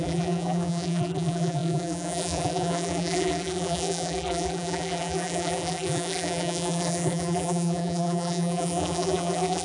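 A garden pulling tractor's engine held at high revs under full load as it drags the weight sled, its pitch wavering slightly. The revs dip briefly right at the start, then climb back, and begin to fall away at the very end.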